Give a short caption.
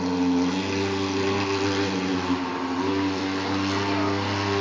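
Portable thermal fogging machine running with a steady engine drone as it pumps out white fog, its pitch shifting slightly a couple of times.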